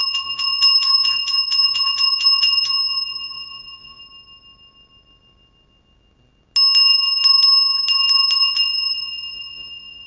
Sound effects > Other
handbell sounded in front of microphone
bell, chime, ring, tingle